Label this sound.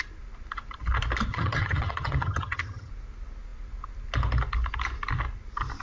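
keyboard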